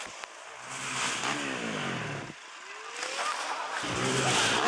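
Quad bike (ATV) engine revving, its pitch rising and falling in turn. The sound breaks off suddenly about two and a half seconds in, then comes back, rising, and is loudest in the last second.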